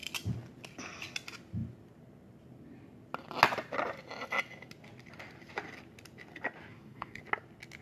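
Plastic Lego bricks clicking and rattling as a built section is handled and turned over, with a cluster of sharper clicks about halfway through.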